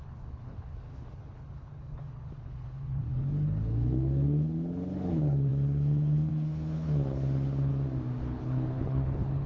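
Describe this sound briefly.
Street traffic heard while riding: a motor vehicle engine hums steadily.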